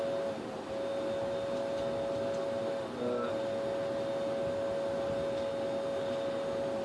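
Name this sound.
electric hum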